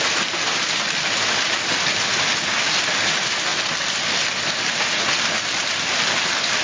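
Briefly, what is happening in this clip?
Hail and heavy rain pelting a concrete backyard: a steady, dense hiss of countless small impacts that keeps up without a break.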